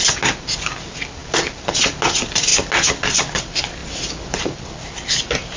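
Light Seer's Tarot deck being shuffled by hand: a string of quick, irregular card flicks and slaps, thinning out and growing fainter toward the end as a card is drawn from the deck.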